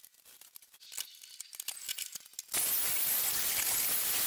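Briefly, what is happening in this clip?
Corded electric power tool running against the steel of an emptied propane cylinder, with a high whine over loud grinding noise.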